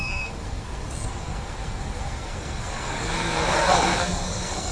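FPV quadcopter's motors and propellers: a rushing noise over a low rumble that swells to its loudest about four seconds in as the quad lifts off. A short high beep sounds at the very start.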